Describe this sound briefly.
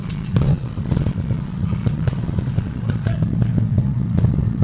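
Trials motorcycle engine revved up and down in pitch several times.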